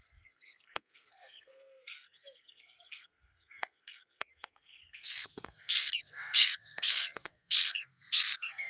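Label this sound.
nestling birds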